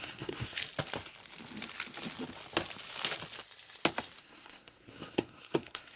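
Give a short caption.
Plastic shrink-wrap being torn and peeled off a DVD case.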